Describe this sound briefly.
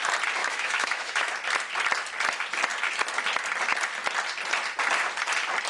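Theatre audience applauding at a curtain call: many hands clapping in a dense, steady stream that neither builds nor fades.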